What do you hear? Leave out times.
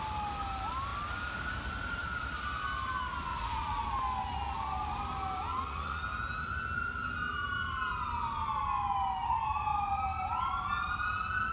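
Several emergency sirens from a fire engine and ambulances responding together, wailing at once.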